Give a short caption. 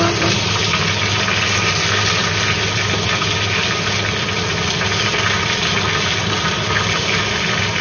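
Whole fish frying in hot oil in a wok, a steady sizzling hiss, with a low steady hum underneath.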